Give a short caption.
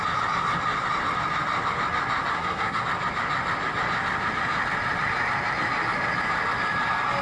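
HOn3 model train, double-headed by two small steam locomotives, running along the layout's track.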